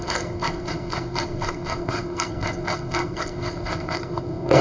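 Hand-twisted seasoning grinder cracking salt or peppercorns over fish fillets, a rhythmic gritty crunching of about four strokes a second. Near the end a single sharp knock, the loudest sound.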